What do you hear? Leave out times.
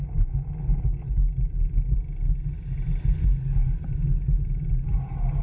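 Wind buffeting and road rumble on a bicycle's handlebar-mounted camera while riding through city streets, with frequent sharp knocks and rattles from bumps in the pavement.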